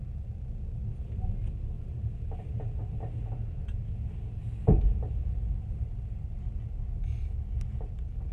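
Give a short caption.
Steady low rumble heard from inside a stopped passenger railway carriage.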